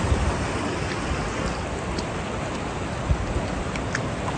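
River water running over a stony bed in a steady rush, with a few low buffets of wind on the microphone near the start.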